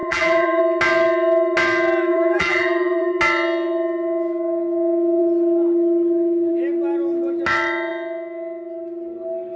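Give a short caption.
Large hanging temple bell (ghanta) struck repeatedly.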